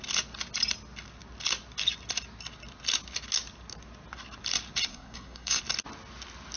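Scissors snipping thin plastic bottle material, cutting a row of narrow strips into it: a series of short, sharp snips at an uneven pace, about one every half second or so.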